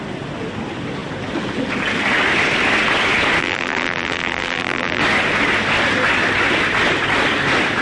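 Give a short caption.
A steady background hiss.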